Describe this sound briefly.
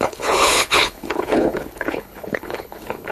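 Close-miked wet biting and chewing of sauce-coated fried chicken, as the meat is pulled off the bone with the lips: quick sticky clicks and crackles.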